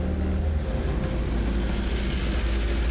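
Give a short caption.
Cabin noise of a moving car: a steady low engine and road rumble.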